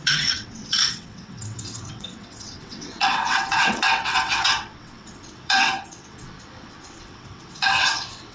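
Kitchen handling at an aluminium wok: five sharp clinks and rattles from a plastic bottle and glass bangles, with a longer rattle about three seconds in and quiet between.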